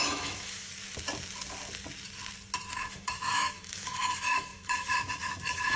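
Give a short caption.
Coconut being grated in the kitchen: irregular rasping scrape strokes with small clicks and clinks.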